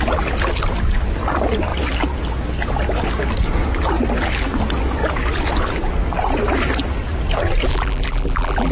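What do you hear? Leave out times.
Kayak paddle strokes in calm water.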